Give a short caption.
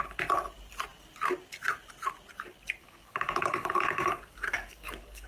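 Hard coloured ice being bitten and crunched between the teeth.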